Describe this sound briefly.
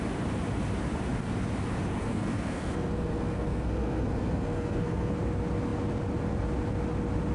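Steady rumble of a large car ferry under way, with the rush of its churning wake water and a constant low hum. The sound shifts abruptly a couple of times.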